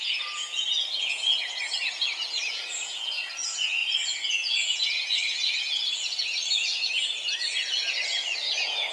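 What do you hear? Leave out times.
A morning chorus of many songbirds singing together.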